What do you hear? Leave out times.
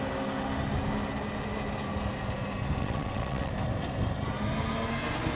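Road noise heard from a moving car: a steady low rumble.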